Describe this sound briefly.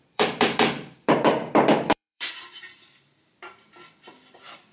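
Rubber mallet tapping ceramic wall tiles to bed them into fresh tile adhesive: several quick runs of dull knocks.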